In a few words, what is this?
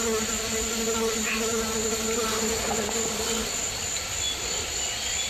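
insect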